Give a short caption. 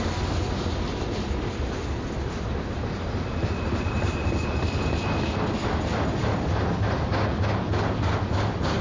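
Long freight train rolling past with a steady rumble.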